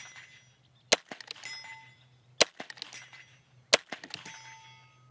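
Four shots from a Heritage Rough Rider .22 rimfire single-action revolver, about a second and a half apart. Each is followed shortly by a faint metallic ring, the steel target plate being hit downrange.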